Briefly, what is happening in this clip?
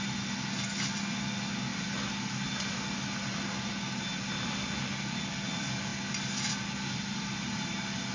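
A late-1940s Gordon Major cylinder vacuum cleaner running steadily: a constant motor hum under the rush of air drawn through the hose and crevice tool, which swells and eases as the tool moves over the carpet.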